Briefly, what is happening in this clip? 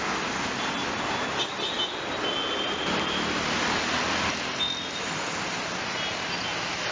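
Road traffic with several vehicle horn toots, mixed with the steady roar of a Boeing 777-300's twin jet engines at takeoff power as it rolls and climbs out.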